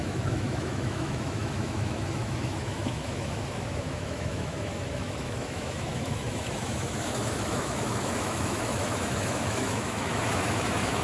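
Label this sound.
creek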